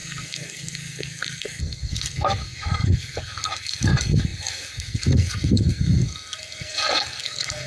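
Wood fire crackling under a stone griddle, with sticks knocking and scraping as firewood is pushed in beneath it. Several low rumbling thumps run through the middle of it.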